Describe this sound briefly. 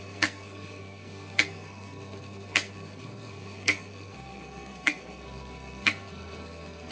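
Kitchen knife chopping through baby corn cobs onto a wooden cutting board.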